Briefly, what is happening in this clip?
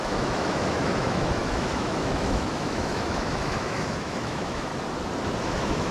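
Sea surf breaking and washing over shoreline rocks close by: a steady rush of foaming water.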